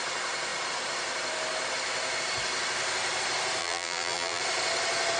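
BMW 750Li's N63 twin-turbo V8 idling steadily just after being started, on its first run after a valve stem seal repair for oil burning. A faint steady whine comes in about one and a half seconds in.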